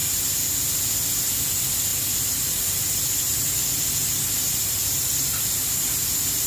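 Steady, loud hiss with a low hum beneath it, unchanging throughout, from machinery at a bridge-pier worksite.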